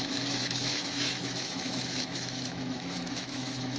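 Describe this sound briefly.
Wood shredder running steadily: a constant motor hum under a dense crackle of dry stalks and branches being chewed up in the hopper.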